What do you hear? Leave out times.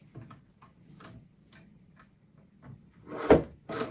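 Lever-arm paper cutter trimming card: about six sharp clacks and swishes of the blade arm.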